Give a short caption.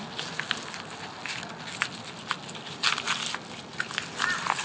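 Padded paper mailer torn open and peeled back by hand: quiet, intermittent paper crinkling and tearing with small crackles.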